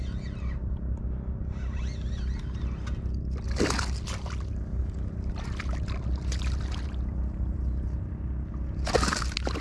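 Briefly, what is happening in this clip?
A hooked fish being played and landed from the bank.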